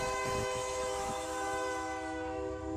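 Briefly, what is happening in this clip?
Freight train of autorack cars rumbling past on the rails.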